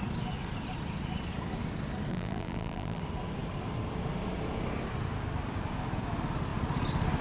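Vespa Primavera automatic scooter's single-cylinder engine running at low speed as it approaches, a steady low rumble that grows louder near the end as it comes close.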